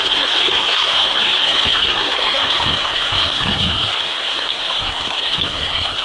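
Shallow river current running past, a steady rushing hiss of moving water that grows slightly quieter in the second half.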